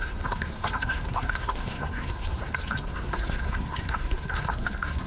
Little Stream water under an ice cover, further sounds of a snow storm.
Temp -4°C, 50Km/h Wind from north, little snow fall, alt 1200m
Recording gear : Zoom H6 with DPA 4060 in a blimp (quasi binaural)
Riotord, France, 5 January 2019